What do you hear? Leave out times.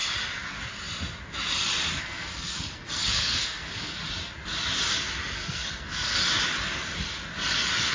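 LMS Ivatt Class 2 2-6-2 tank steam locomotive pulling away and approaching.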